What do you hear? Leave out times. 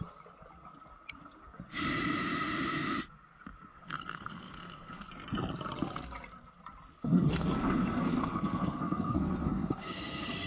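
Scuba diver breathing through a regulator underwater.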